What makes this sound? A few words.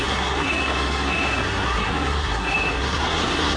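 reversing beeper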